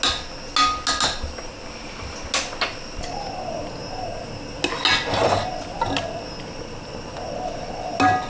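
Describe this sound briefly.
A metal spoon clinks and scrapes against a metal cooking pot as stir-fried food is stirred and scooped out, with irregular sharp clanks.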